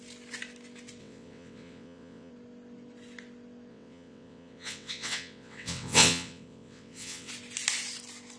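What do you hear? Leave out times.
Scissors cutting through a paper mail envelope.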